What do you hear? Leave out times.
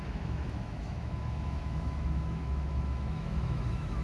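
Steady low rumble of a running engine, with a faint steady high whine over it.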